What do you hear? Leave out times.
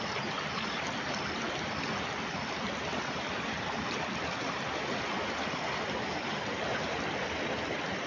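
Fresh rainy-season floodwater rushing steadily down a narrow earthen channel and pouring into a flooded field.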